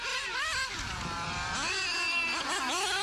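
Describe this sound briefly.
Two 1/8-scale nitro GT RC cars, a Hot Bodies RGT8 and a Mugen MGT7, racing with their small nitro engines screaming at high revs. The pitches rise and fall and overlap as each car accelerates and lifts off through the corners.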